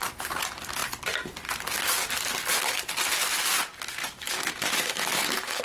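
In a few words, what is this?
wrapping paper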